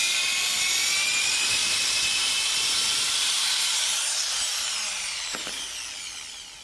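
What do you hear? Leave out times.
Electric rotary polisher fitted with a sandpaper disc, sanding a ceramic floor tile: a steady, loud motor whine whose pitch wavers slightly as it is worked.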